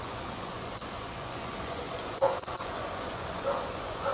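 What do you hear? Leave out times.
European robin giving short, sharp, high-pitched tick calls.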